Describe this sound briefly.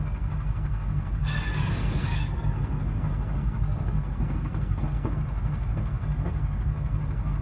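Small diesel locomotive running with a steady low engine throb as it rolls slowly along the track, with several short bursts of noise along the way.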